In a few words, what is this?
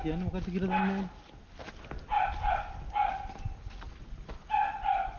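animal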